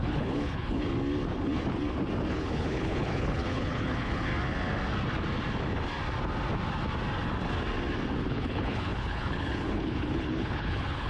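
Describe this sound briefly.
KTM 300 XC-W two-stroke dirt bike running under way on a downhill ride, its engine pitch rising and falling repeatedly with the throttle.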